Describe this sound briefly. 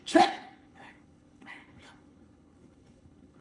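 A man's short wordless vocal outbursts.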